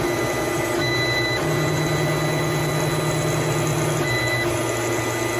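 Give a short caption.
Creality 3D printer running a print: its stepper motors hum at pitches that change in steps as the print head moves, over the steady hiss of its cooling fans. Brief high whines come and go a few times.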